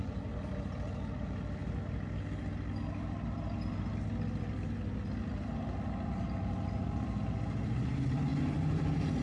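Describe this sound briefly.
M5 Stuart light tank's twin Cadillac V8 engines running as it drives.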